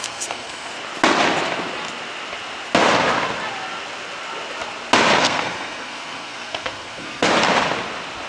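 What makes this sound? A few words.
fireworks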